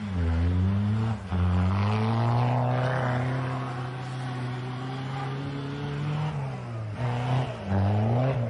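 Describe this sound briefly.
Lifted pickup truck's engine revving hard as it spins donuts in snow with its wheels spinning.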